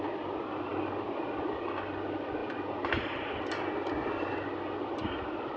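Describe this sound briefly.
Steady rushing background noise with scattered light clicks and knocks as the plastic halves and drum of a laser toner cartridge are handled.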